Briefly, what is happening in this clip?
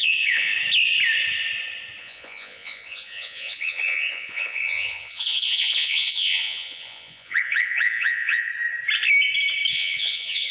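Birds chirping and singing: quick, varied high chirps and trills in phrases with brief pauses between them.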